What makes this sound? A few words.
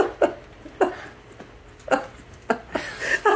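laughter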